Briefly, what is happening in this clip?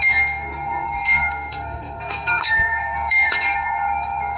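Chimes ringing: several clear metallic tones are struck again and again at uneven moments and left to ring on, overlapping one another.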